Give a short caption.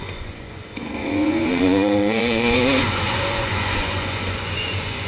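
KTM 300 XC two-stroke dirt bike engine under way, its pitch rising and falling as the throttle is opened and rolled off through the gears.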